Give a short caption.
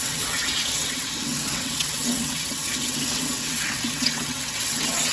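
Kitchen faucet running steadily into a stainless steel sink while hands work wet hair bundles under the stream, rinsing out conditioner; the splashing shifts unevenly as the hair moves through the water.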